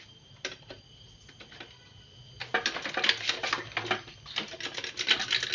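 Rapid metallic clicking and rattling as the gear shift pedal and shaft of a Honda Supra Fit engine are jiggled back and forth to work a stuck clutch cover loose. A few scattered clicks at first, then dense clatter from about two and a half seconds in.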